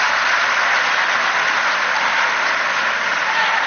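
Loud, steady applause from a large crowd of members of parliament filling the chamber.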